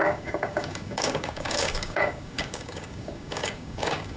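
Small plastic toy figures clicking and clattering as hands rummage through a plastic bin of them, in scattered light clicks.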